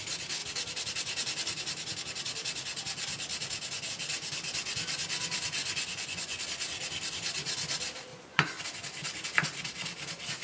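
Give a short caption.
A wooden block scrubbing a steel knife blade on a whetstone with a gritty white abrasive paste, in quick back-and-forth strokes that make a steady rasp.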